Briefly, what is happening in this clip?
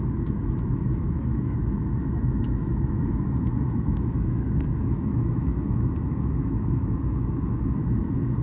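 Airliner cabin noise: the steady rumble of jet engines and airflow, with a faint steady whine above it.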